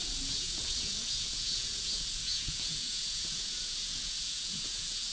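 Cicadas droning in the forest trees: a steady, even high hiss, with a fainter pulsing call above it about twice a second during the first half.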